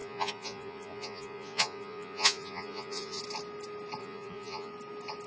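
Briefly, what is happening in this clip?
Swiss quarter-repeater pocket watch movement ticking fast and evenly as it runs, faint, over a steady low hum.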